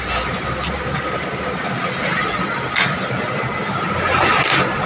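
Steady low mechanical hum with a sharp click near the start and two more in the second half.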